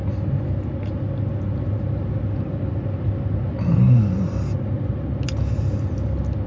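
Steady low hum of a car cabin with the vehicle running, holding one constant tone, under quiet chewing and a few faint clicks. A short closed-mouth "mm" of enjoyment comes about four seconds in.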